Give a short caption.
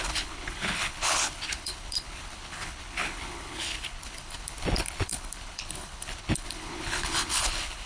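Small steel rollers and coil springs being fitted by hand into the cam-ramp pockets of a tractor transmission's one-way overrunning clutch cage. The sound is faint, irregular metal-on-metal clicks and short scrapes.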